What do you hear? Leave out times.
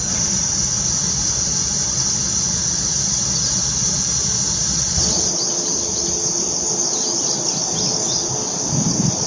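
Steady high-pitched chorus of crickets and other insects.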